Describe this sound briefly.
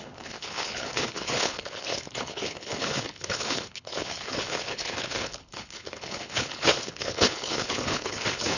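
Shiny plastic snack bag crinkling as hands squeeze, fold and pull it open, in a continuous crackle broken by a few brief pauses.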